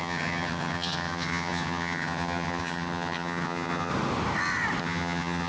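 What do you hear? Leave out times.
Short animal calls over a steady low background hum.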